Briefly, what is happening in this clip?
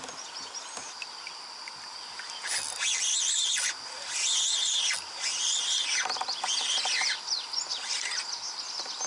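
Kayak paddle dipping and splashing, with water sloshing against the hull.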